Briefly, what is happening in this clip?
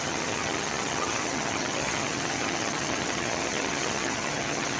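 Heavy rain falling: a steady, even hiss that holds the same level throughout.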